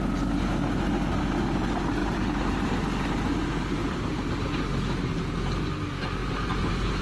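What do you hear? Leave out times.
A steady engine-like running sound that goes with the radio-controlled bulldozer and pickup.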